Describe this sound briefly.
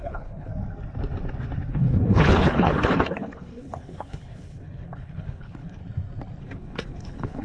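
Scuba diver breathing through an open-circuit regulator underwater.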